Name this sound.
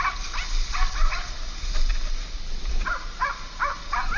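dog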